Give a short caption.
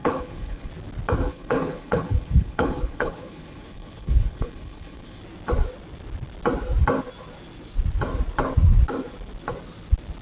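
Pen tip on a writing board during handwriting.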